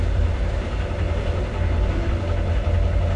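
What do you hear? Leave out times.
Steady low rumble and hum of an Alex regional train, heard aboard, with no marked change in level.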